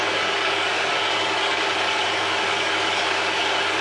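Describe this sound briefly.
Harrison M300 lathe running under power with its geared headstock turning the four-jaw chuck while a centre drill is fed into the block: a steady whine of many even tones.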